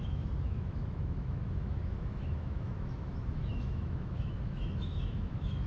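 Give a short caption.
Street ambience: a steady low rumble of passing traffic, with small birds chirping several times over it.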